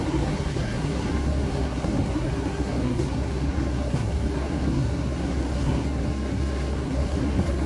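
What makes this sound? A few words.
siren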